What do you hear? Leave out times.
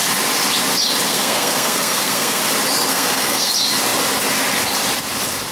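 Steady rain with small birds chirping over it.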